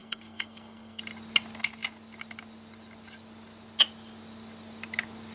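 Light, scattered clicks and taps of LEGO plastic parts being handled as a minifigure is fitted into the toy truck's cab and the hinged cab roof is moved, with one sharper click a little past the middle.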